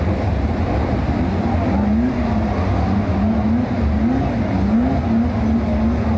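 A pack of saloon stock car engines running together at racing speed, with one engine's pitch repeatedly climbing and dropping back about every half second from about one and a half seconds in, as it revs on and off the throttle.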